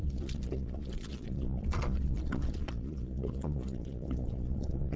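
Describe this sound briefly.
Kayak drifting on open water, with a steady low rumble of wind and water and a few sharp knocks against the hull or gear along the way.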